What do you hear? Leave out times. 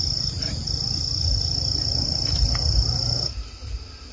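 Insect trilling steadily at a high pitch, with two brief breaks, over a low rumble.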